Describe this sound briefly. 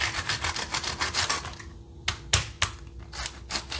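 Serrated knife sawing through the hard shell of a raw lobster tail in rapid, rasping strokes.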